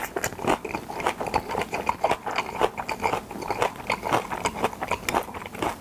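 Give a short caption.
Close-miked chewing of pressed boiled pork with seasoned dried radish strips.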